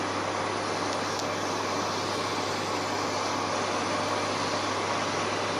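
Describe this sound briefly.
Boeing 747-400 freighter's jet engines running at taxi power: a steady jet rumble and whine.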